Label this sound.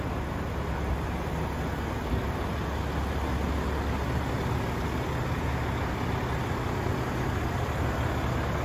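truck engine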